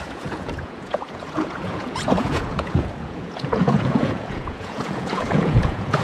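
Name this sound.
kayak paddle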